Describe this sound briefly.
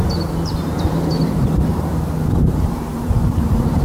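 Distant jet airliner at cruise altitude heard from the ground, taken here for the Airbus A380 in view.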